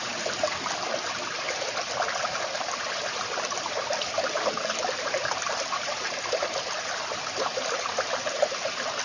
Soundscapes > Nature
Stream in Forest water closeup
Small Stream in a Forest
Liquid, Stream, Water